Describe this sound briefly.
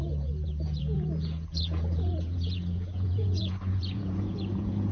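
Pigeons cooing low and steadily, with many short, high chirps from small birds scattered throughout.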